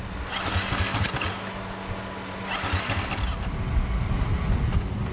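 Rally motorcycle's starter cranking the engine in two short attempts of about a second each, with a rising whine and no sign of the engine catching: the bike won't start.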